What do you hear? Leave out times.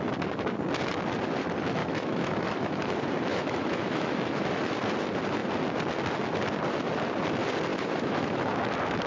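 Wind buffeting the microphone.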